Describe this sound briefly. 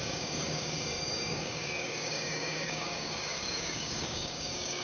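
DeWalt DW713 miter saw running and cutting through a metal compressor motor housing, a steady, dense sawing noise.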